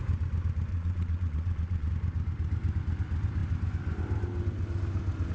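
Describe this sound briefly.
2008 Kawasaki Nomad 1600's V-twin engine with its stock exhaust, idling steadily.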